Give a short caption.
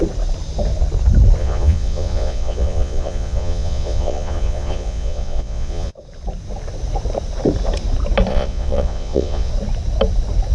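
Small waves lapping and slapping against the hull of a drifting bass boat, with uneven gusts of wind rumbling on the microphone.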